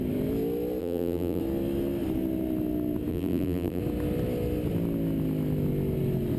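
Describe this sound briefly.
Aprilia Tuono V4R's V4 engine heard from on board while riding, its pitch rising under throttle and falling as it rolls off through the bends.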